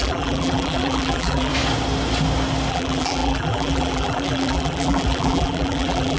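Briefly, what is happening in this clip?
Chicken pieces frying quietly in olive oil in a pan, with a few sharp clicks of a utensil against the pan as they are stirred. A steady low hum sits under it.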